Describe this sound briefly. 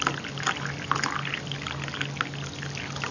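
Coffee poured in a thin stream into a mug, splashing and trickling, the pitch of the pour rising slowly as the mug fills, over a low steady hum.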